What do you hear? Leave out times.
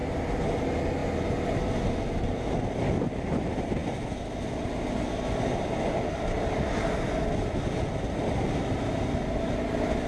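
BMW R850R flat-twin boxer engine running at road speed, mixed with wind rushing over the camera microphone. The engine note drifts a little up and down.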